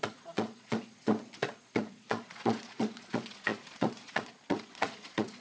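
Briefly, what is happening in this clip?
Chopping strokes on a wooden board: a few scattered strokes.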